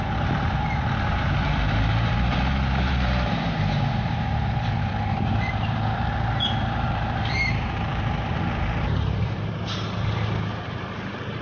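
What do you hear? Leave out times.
Diesel engines of a Doosan mini excavator and a small dump truck running under work, with a steady whine over the engine note.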